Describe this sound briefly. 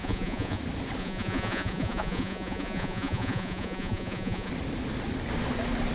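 Steady rain falling.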